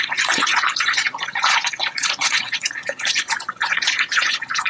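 Water dripping and splattering in many quick, irregular drops, running off a just-washed ball cap and the basket of a hand-powered Avalon Bay EcoSpin spin washer as it drains after the wash cycle.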